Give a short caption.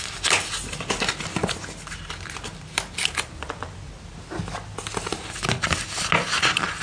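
iPhone 4 packaging being opened: plastic and paper crinkling and tearing, with irregular rustling and scattered sharp clicks.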